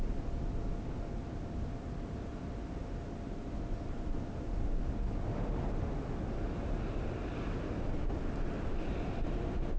neoscenes: a minute at the Center of the Universe
Mosca, CO, USA, 24 August 2011